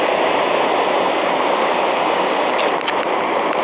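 River water rushing steadily past the old mills, with a few sharp clicks about three seconds in.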